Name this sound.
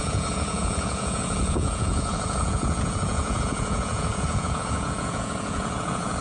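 model engine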